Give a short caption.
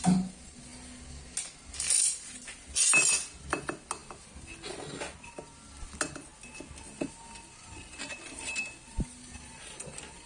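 Scattered light metal clicks and taps.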